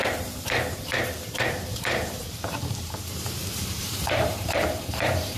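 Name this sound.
knife chopping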